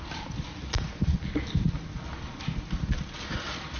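A quiet hall with one sharp click about a second in, then a few soft thumps: handling noise, typical of a handheld microphone being passed to a questioner from the audience.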